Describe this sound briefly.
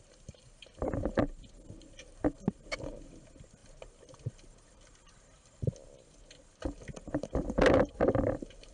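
Underwater sound through a waterproof action-camera housing.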